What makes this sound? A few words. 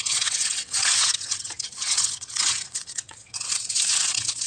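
wrapping paper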